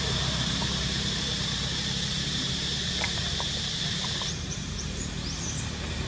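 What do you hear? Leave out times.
A motor engine running steadily with a low hum.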